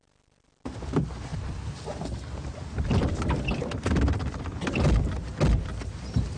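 A small car driving along a street, heard as a dense rumble of engine and road noise with frequent knocks and rattles. It starts abruptly about a second in.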